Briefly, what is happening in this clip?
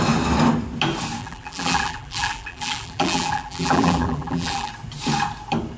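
A wooden spatula stirs whole dried red chillies in a nonstick frying pan as they dry-roast.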